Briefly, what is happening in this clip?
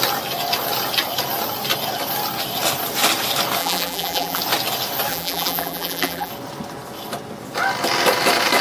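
Light-up fidget spinners whirring as they spin flat on a wooden tabletop, with clicks and knocks as fingers flick and handle them.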